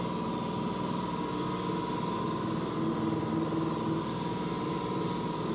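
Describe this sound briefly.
Random-orbital (dual-action) sander running steadily on a car's wet paint, wet sanding with 3000-grit abrasive, with a constant whine.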